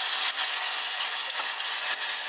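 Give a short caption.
Battery-powered toy circus train running on plastic track: its small motor and gears make a steady, high-pitched whirring rattle.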